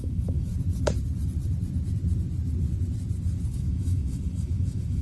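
Black fine-tooth comb scratching through short, wavy hair over a dry, dandruff-flaked scalp, with quiet repeated scraping strokes. There is one sharper click about a second in.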